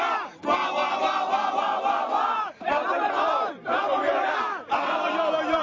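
A crowd of young men shouting and yelling together in long held cries, several voices at once, with short breaks between shouts.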